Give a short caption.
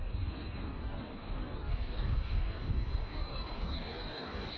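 Large airplane's engines running with a steady rumble and a high whine.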